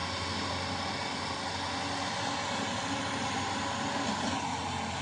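Kubota rice combine harvester running steadily while it cuts and threshes lodged rice: an even engine hum with the clatter of the cutter and threshing mechanism.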